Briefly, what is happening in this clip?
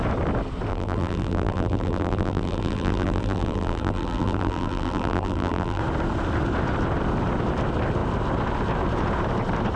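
Wind rushing over the microphone over a steady low rumble, as of riding along a road, with a faint hum that drifts slightly in pitch.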